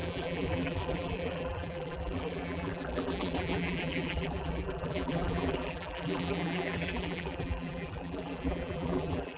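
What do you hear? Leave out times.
A passing freight train.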